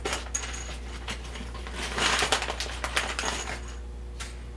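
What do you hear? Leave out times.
Plastic zip bag of Anderson Powerpole connector parts crinkling as it is handled and opened, in several bouts, with the small plastic housings and metal contacts inside clicking and rattling against each other.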